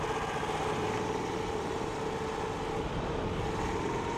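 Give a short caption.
Four-stroke 270 cc kart engine running hard through a lap, its pitch rising and falling slowly with the corners over wind and track noise.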